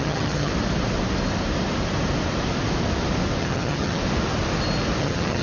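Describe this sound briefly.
Mountain headwater river rushing steadily, running high after heavy rain.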